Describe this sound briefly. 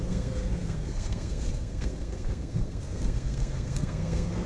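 Off-road 4x4 engine crawling at low speed, its revs rising and falling several times, with occasional knocks and wind buffeting on the microphone.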